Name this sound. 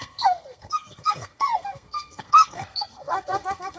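dog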